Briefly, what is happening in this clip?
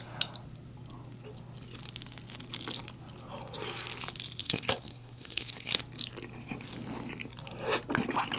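Close-miked eating of galbi-sauce-glazed roast chicken.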